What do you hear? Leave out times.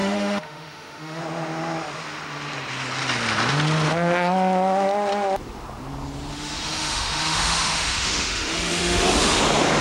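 Rally cars passing at speed, engines revving hard, their pitch climbing and dropping again and again with gear changes and lifts off the throttle, over tyre and gravel noise. The sound breaks off suddenly a few times as one car gives way to the next.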